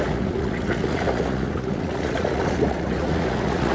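Boat engine running steadily under the rush and splash of water, with a marlin held by the bill and towed alongside the hull.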